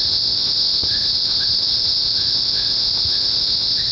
Insects called, Birds call, Cicadas cries, Dog barking
Zoom H2n MS+XY